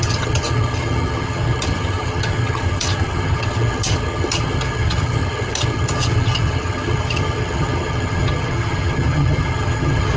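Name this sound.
eating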